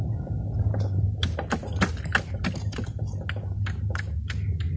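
Steady low drone of a vehicle crossing sand, heard from inside, with many irregular sharp clicks and small rattles over it.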